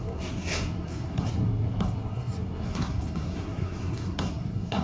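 Close-up eating sounds of spicy instant noodles: wet slurps and chewing, with a fork stirring through the noodles and a couple of sharp clicks near the end. A low steady hum sits underneath.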